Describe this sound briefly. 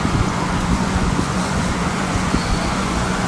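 A car passing by on the road.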